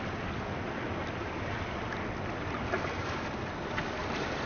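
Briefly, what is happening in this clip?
Diesel engine of a coaster (small coastal cargo ship) passing close by, a steady low drone, mixed with wind on the microphone and water lapping.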